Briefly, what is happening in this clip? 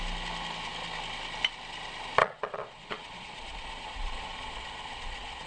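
Homemade mini wood lathe running, its wooden blank spinning at about 2400 rpm.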